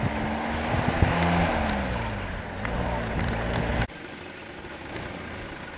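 A motor vehicle's engine running slowly, its hum dipping in pitch, with a few knocks. About three and a half seconds in it cuts off abruptly to a quieter steady hiss.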